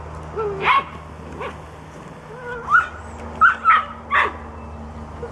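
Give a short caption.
Young puppies, nearly eight weeks old, giving a string of short, high yips and barks, some sliding up or down in pitch.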